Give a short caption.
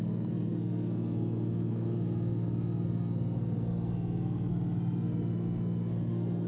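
De Havilland Canada DHC-2 Beaver's nine-cylinder Pratt & Whitney R-985 radial engine and propeller, heard from inside the cockpit, running loud and steady.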